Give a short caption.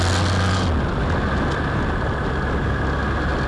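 Motorcycle engine running under way, its pitch rising and falling with throttle and gear changes, over a steady rush of wind and road noise.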